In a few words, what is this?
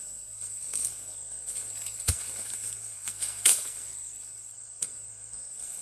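harvesting chisel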